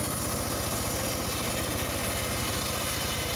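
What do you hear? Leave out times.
Homemade engine-driven circular sawmill running steadily, its large blade ripping logs lengthwise into planks.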